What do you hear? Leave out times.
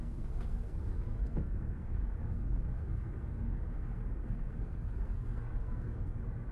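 Car driving along, a steady low engine and road rumble.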